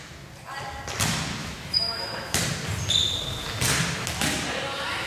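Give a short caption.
Volleyball being served and played in a rally in a gym: several sharp smacks of hands and arms on the ball, echoing in the hall, with voices calling out between hits.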